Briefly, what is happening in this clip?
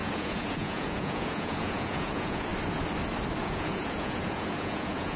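Heavy sea surf breaking steadily over shoreline boulders, a continuous wash, with wind buffeting the microphone in a few brief low thumps.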